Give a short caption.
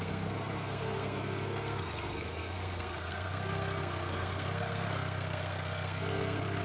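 Small skid-steer loader's engine running steadily.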